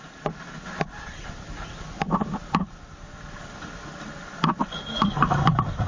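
An outboard drag boat's engine running low and quiet, with a few sharp knocks scattered through it, then getting steadily louder over the last second as the boat picks up.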